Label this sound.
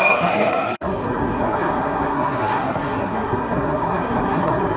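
airplane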